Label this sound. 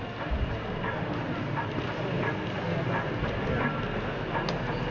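model locomotive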